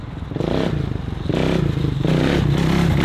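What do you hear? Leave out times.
Dirt bike engine revving hard during a wheelie pass.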